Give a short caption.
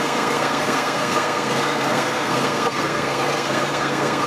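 Small gas engine of a Dirty Hands 25-ton hydraulic log splitter running steadily at a constant speed.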